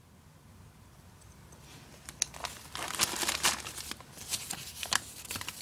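Packaging crinkling and rustling as it is handled, in quick irregular bursts that start about two seconds in.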